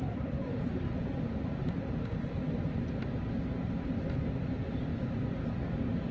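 Steady cabin noise inside an Airbus A380 on approach: a low rumble of engines and rushing air, with a few faint steady tones over it.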